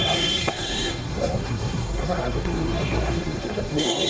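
A vehicle horn honks for about a second near the start, over steady street traffic noise and background voices.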